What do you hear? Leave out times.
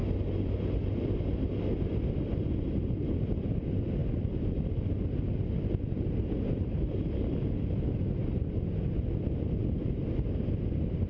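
Motorcycle engine running steadily on the move, mixed with wind noise on the onboard microphone.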